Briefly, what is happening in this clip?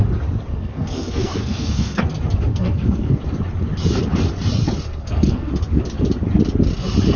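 Boat under way at sea, with a rumble and wind buffeting the microphone, overlaid with irregular mechanical clicking and rattling.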